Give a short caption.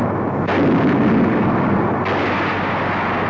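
US Army M1 240 mm howitzers firing in test.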